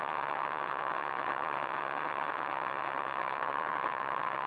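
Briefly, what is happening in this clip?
Two-stroke moped engine running at a steady speed with an even, unchanging pitch while riding along a gravel road.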